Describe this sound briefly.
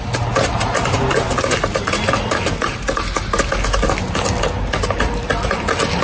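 Chickens pecking at feed around a plastic feeder.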